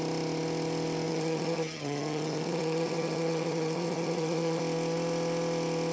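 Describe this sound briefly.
Echo 26cc two-stroke brush cutter engine on a test run. It is held at high revs with a couple of short dips in the throttle.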